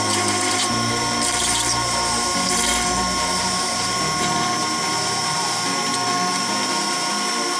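Sherline lathe running at steady speed with a high, even motor whine while a twist drill in the tailstock chuck bores into brass, with short scraping bursts of cutting at the start, about half a second in, and around one and a half and two and a half seconds in.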